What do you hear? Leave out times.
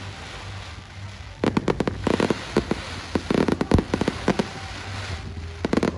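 Aerial fireworks bursting in dense, rapid volleys of bangs and crackles.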